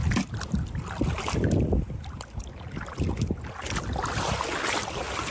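Footsteps sloshing through shallow water over a muddy, shell-strewn flat, with a low rumble of wind on the microphone. A sharp knock comes about half a second in as a shell is dropped into a plastic bucket, and a second knock follows a moment later.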